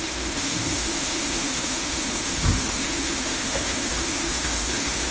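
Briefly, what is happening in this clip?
Water spraying from a micro-fine-bubble shower head into a glass pitcher: a steady hiss of spray.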